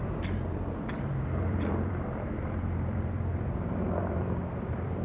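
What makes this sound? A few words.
aircraft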